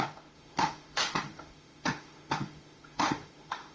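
A series of light, sharp clicks, about nine in four seconds at uneven intervals.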